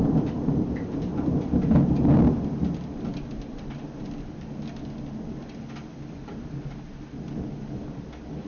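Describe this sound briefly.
Thunder rumbling and fading away.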